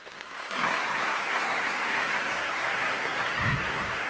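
Audience applauding, swelling within the first second and then holding steady.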